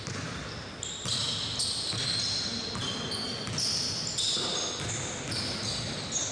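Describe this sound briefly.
Basketball game sounds echoing in a large gym: the ball bouncing on the court again and again, with short high-pitched squeaks scattered through.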